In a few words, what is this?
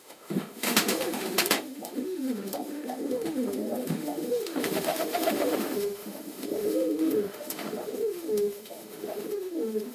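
pigeon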